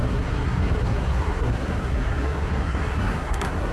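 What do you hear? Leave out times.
City street ambience: a steady low rumble of traffic, easing off slightly over the stretch, with voices of passers-by in the background.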